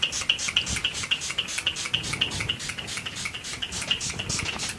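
Hand trigger spray bottle spraying seat-care liquid onto a motorcycle seat: quick, even squirts, about five a second, stopping near the end.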